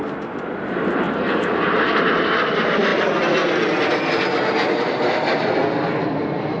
Sound effects > Other mechanisms, engines, machines
BAe 125-800A, Takeoff, from local airport 2.77 miles away. Recorded with SONY IC Recorder. Mod. ICD-UX560F